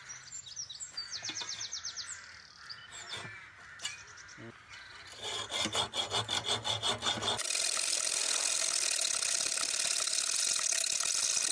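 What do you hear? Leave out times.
Hacksaw cutting through a rusted, seized bolt where it holds a wooden plank to a cast-iron bench leg.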